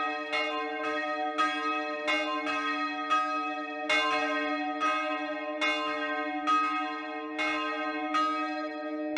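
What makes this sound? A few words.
church bell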